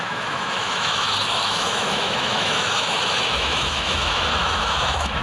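Ski jumper's skis running down the inrun's tracks: a steady hiss that grows as she gathers speed, with a low rumble joining about halfway through, thinning just before the end as she takes off.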